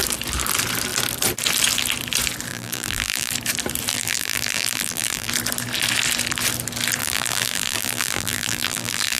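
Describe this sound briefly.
Clear slime full of metallic sequins being squished, pressed and stretched by fingers, making a crinkly, crackling sound that comes in repeated swells as the hands work it.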